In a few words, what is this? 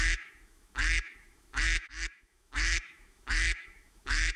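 duck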